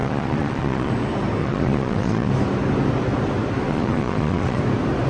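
New York City subway train running, a loud steady rumble with a low hum underneath.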